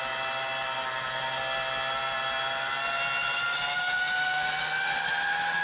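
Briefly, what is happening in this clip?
Electric pasta roller motor whining steadily while a sheet of egg-noodle dough is fed through its rollers.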